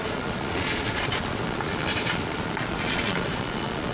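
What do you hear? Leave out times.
Chalk tapping dots onto a chalkboard one by one.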